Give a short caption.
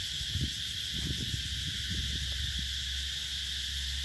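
Chorus of cicadas shrilling, a steady high-pitched drone without a break.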